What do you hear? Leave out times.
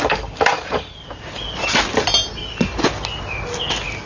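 A few sharp metal knocks and clinks from an automatic transmission being handled on a transmission jack.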